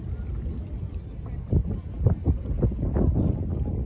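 Wind rumbling on the microphone over open lake water, with water lapping. From about halfway in come a run of uneven splashing slaps, the loudest part.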